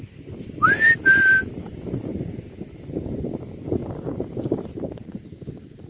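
A person whistling a short two-part call to the horses: a note that slides up and holds, then a second steady note just below it, about a second in. Wind rumbles on the microphone throughout.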